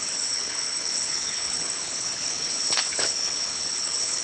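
Steady, high-pitched insect chorus, holding two even pitches without a break, with two faint clicks about three seconds in.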